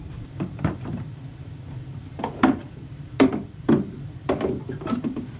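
Hard saddlebag being handled and set onto its mounts on a Harley-Davidson Electra Glide, with a series of knocks and clunks: one about a second in, then several in quick succession over the next few seconds.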